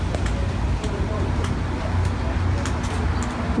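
Footsteps on pavement, a few faint irregular ticks, over a low steady rumble of wind on the microphone; a voice starts speaking near the end.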